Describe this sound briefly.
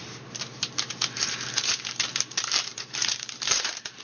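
Plastic foil wrapper of a 2011 Topps Update baseball card pack crinkling as it is torn open.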